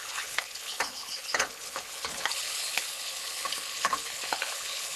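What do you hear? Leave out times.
Marinated mutton pieces dropping into hot onion-tomato masala in an aluminium pressure cooker, sizzling and frying, with sharp clicks and knocks of the spoon and glass bowl against the pot as the meat is scraped in. The sizzle builds and grows steadily louder.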